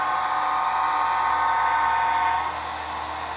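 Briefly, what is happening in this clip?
HO scale model diesel locomotive's onboard sound playing a multi-chime air horn.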